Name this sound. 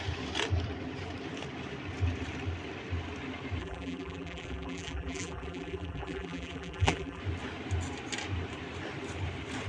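cardboard box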